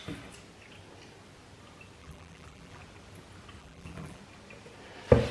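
Spoiled oat milk being poured from a carton into a stainless-steel sink, a faint run of dripping and splashing. Near the end comes a single sharp thump as the carton is set down on the counter.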